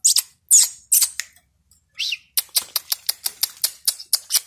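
Paroaria cardinal singing: three loud, sharp, high notes, a lower slurred note about two seconds in, then a quick run of about a dozen sharp notes, roughly five a second.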